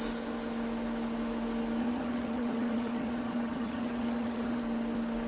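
Steady electrical hum: one constant low tone with a fainter, higher tone above it, over light hiss.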